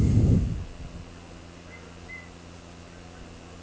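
A brief, muffled, low rumble with a little hiss on top in the first second, like breath or handling on a close microphone. It is followed by quiet room tone with a steady low electrical hum.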